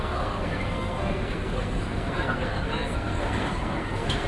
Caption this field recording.
a demonstration of kurdish and yezidish people starts at Williy-Brandt-Platz, Essen, (Sony PCM D50, OKM2)